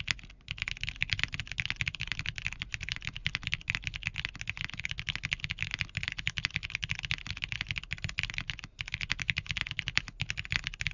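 Fast typing on a QwertyKeys QK65 mechanical keyboard with unlubed Cherry MX Red RGB linear switches, aluminium plate, foam and GMK ABS keycaps: a dense, steady stream of keystrokes. The switches sound deep and scratchy, with a pingy spring noise, which is typical of unlubed Cherry MX switches.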